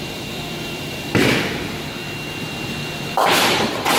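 A bowling ball landing on the lane with a sharp thud about a second in, then, about two seconds later, a louder crash of bowling pins being struck, over the steady hum of a bowling alley.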